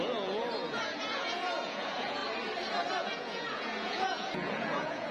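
Crowd chatter: many people talking over one another at once in a packed hall, a steady overlapping hubbub of voices.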